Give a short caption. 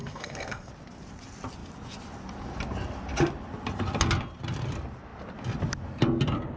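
Irregular clicks and knocks of hand tools and underbody parts being handled while the skid plate is taken off a Toyota 4Runner.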